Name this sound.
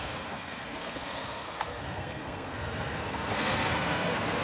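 ocean waves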